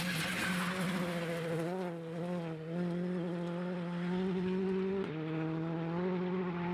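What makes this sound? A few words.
rally car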